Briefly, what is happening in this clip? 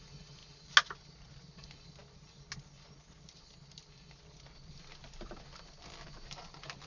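Scattered clicks, knocks and clinks of cookware, a mug and a spoon being handled, over a faint steady hum.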